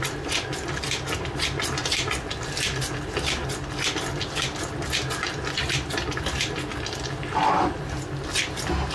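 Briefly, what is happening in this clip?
Kitchen scissors snipping through stewed vegetables and meat strips in a frying pan.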